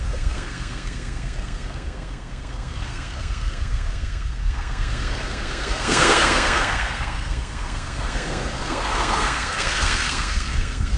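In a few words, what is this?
waves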